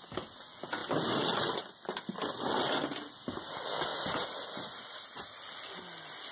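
Chicken-of-the-woods mushrooms sizzling and crackling as they fry in a pan. A couple of louder rustling knocks from the phone being handled come about a half and two and a half seconds in.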